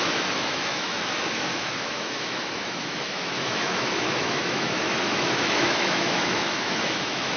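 Steady rushing noise, even and unbroken, starting abruptly just after the start.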